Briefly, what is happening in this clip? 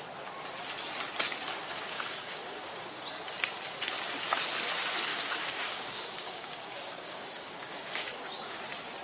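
Steady high-pitched drone of forest insects, with scattered small clicks.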